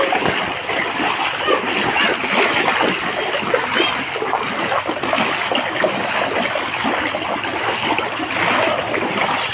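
People wading through shallow floodwater, a steady irregular splashing and sloshing of feet stepping through the water.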